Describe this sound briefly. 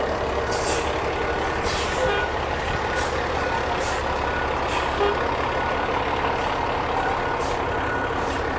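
Fire apparatus diesel engine idling with a steady low rumble.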